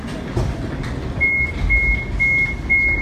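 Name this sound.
tram door alarm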